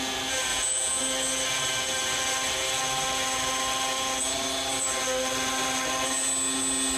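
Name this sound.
router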